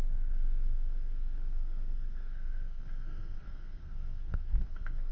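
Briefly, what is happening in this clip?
Steady low rumble of a boat under way, muffled where the camera lies among dive gear.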